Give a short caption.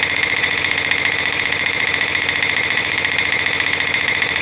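Film projector running: a steady, fast mechanical clatter and whir that does not change.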